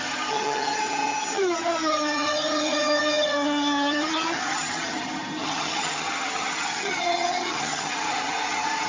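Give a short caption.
Handheld wood router running as it trims the edges of a wooden subwoofer box, its motor pitch dipping under load and recovering again and again. Underneath is the steady whine of the dust-extraction vacuum hooked to the router.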